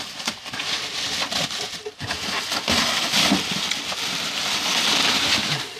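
Bubble wrap crinkling and rustling as hands pull and grip it inside a cardboard box, a steady crackle with scattered sharp clicks.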